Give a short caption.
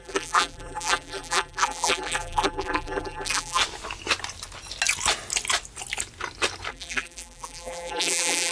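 A person chewing sushi close to the microphone: crunchy, wet mouth sounds with many small clicks.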